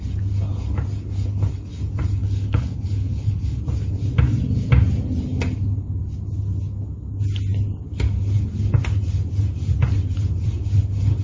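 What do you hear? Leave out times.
Wooden rolling pin rolling out pastry dough on a granite countertop: soft rubbing with many small knocks and clicks of the pin against the stone, over a steady low hum.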